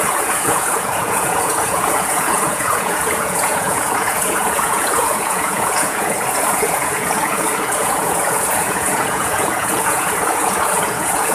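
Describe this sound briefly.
Small rocky stream splashing and gurgling over boulders in little cascades, a steady rush of water.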